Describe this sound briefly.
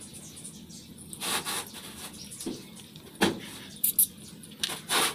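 Small metal clicks, taps and rustles of a jeep carburetor being handled and taken apart by hand.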